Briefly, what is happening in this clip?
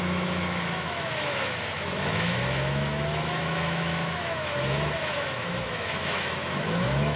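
Diesel dump truck engine running at low revs.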